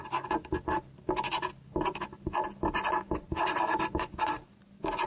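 A marker writing on a smooth surface: a quick run of short, faint, scratchy strokes, one word-stroke after another.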